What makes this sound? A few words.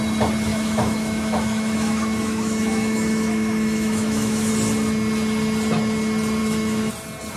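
electric machine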